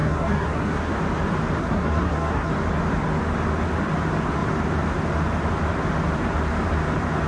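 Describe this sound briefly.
Rubber-tyred metro train running at speed through a tunnel, heard from inside the car: a steady rolling rumble with the hum of the metro ventilation fans.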